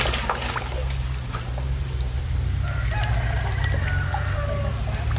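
Chickens clucking, with a rooster crowing faintly about two and a half seconds in, over a steady low hum.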